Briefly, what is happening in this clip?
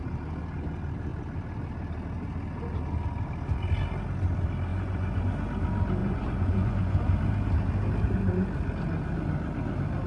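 Small diesel locomotive's engine running as it hauls a passenger car along narrow-gauge track, its note shifting now and then with the throttle.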